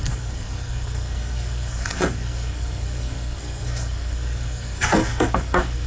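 Small plastic toy figure handled and set down on a hard tabletop: a light tap, then a quick cluster of three or four clicks and knocks about five seconds in, over a steady low hum.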